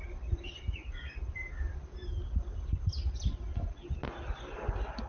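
Birds chirping faintly in short scattered notes, over low thumps. A single sharp click about three-quarters of the way through is the loudest sound.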